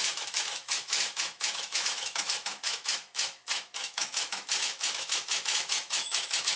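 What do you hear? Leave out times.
Sears Tower Electric typewriter, built on Smith-Corona 5TE-series electric works, typing in quick runs of keystrokes with a few brief pauses between bursts.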